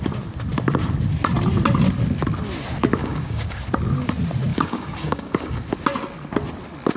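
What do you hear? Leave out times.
Tennis rally.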